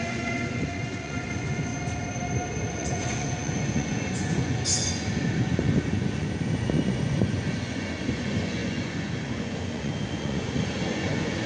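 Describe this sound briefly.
PKP Intercity passenger coaches rolling past as the train pulls out, wheels rumbling on the rails with a few clacks over rail joints. Early on, the electric locomotive's whine rises slightly in pitch and fades.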